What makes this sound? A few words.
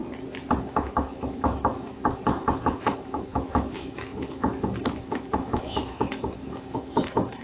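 pen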